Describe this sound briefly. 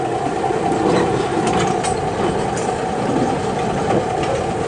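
Small diesel locomotive's engine running steadily while it travels along narrow-gauge track, with occasional sharp clicks of wheels over rail joints.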